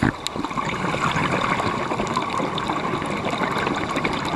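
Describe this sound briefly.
Scuba diver breathing through a regulator underwater.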